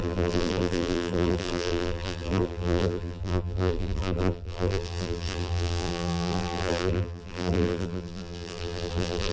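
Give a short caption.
Rear-loader garbage truck running at the hopper.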